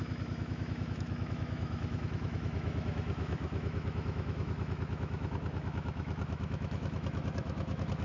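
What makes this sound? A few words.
motorcycle engine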